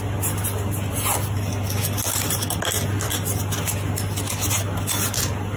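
Small piece of patterned cardstock being folded and creased by hand: faint paper rustles and a few soft clicks, over a steady low hum.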